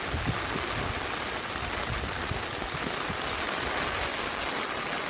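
Heavy rain pouring steadily onto a wet street, an even hiss.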